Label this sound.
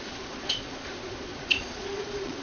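goldfish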